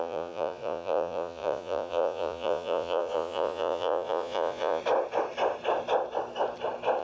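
G-scale model train running past on its track, a Forney locomotive pulling coaches, with an even rhythmic beat of about four or five strokes a second that is loudest in the middle as the locomotive goes by.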